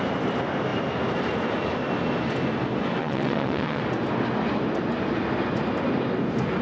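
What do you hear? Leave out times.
Airbus A340 airliner climbing out after takeoff, its four jet engines giving a steady roar.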